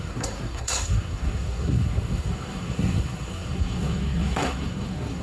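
Plastic Canon inkjet cartridges clicking and knocking as they are handled and set down on a workbench: sharp clicks about half a second in, about a second in and near the end, over a low steady rumble.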